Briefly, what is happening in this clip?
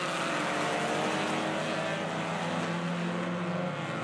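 A field of front-wheel-drive stock cars racing on a short oval track, several engines running hard at once with their pitches rising and falling as the cars pass.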